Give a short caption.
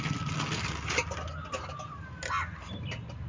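Plastic bag crinkling and rustling as a new MICO diesel filter is handled and drawn out of its packaging.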